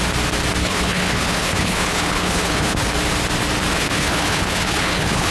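Hiss and low hum of an old optical film soundtrack, with scattered crackles and pops; two sharper pops come about one and a half and two and a half seconds in.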